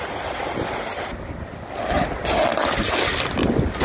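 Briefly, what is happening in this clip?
A cotton rag dragged back and forth across the worn, eroded steel edge of an excavator bucket's mouldboard.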